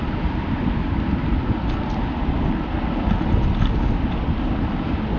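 Wind buffeting the microphone of a camera riding on a moving bicycle: a steady low rumble, with the tyres running on the paved trail beneath it.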